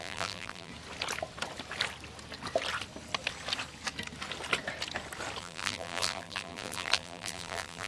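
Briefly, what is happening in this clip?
Hands kneading and squeezing raw field-mouse meat with chili paste and sauce in a stainless steel bowl.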